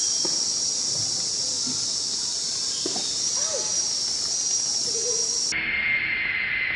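Steady high-pitched drone of an insect chorus, cicadas or crickets; about five and a half seconds in it gives way to a lower-pitched drone. A few faint small clicks and chirps sound over it.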